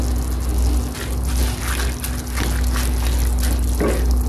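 Cream sauce simmering gently in a nonstick pan over a steady low hum, with faint scattered pops and crackles. About four seconds in, a plastic spatula knocks against the pan as it starts stirring in the spinach.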